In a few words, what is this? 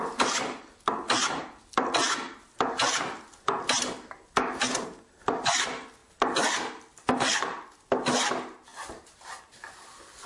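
hand plane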